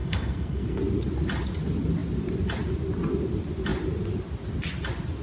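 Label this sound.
tarp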